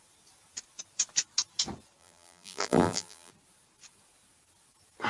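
Clicks and knocks at a dartboard during a darts game, as the darts are taken out of the board: a quick run of faint light clicks, then one loud short knock about two and a half seconds in, and a softer one near the end.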